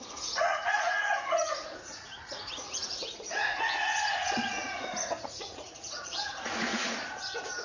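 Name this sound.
rooster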